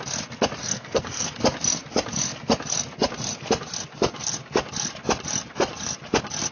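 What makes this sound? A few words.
stationary engine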